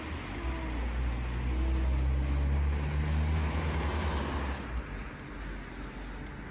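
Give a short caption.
A car driving past on a street.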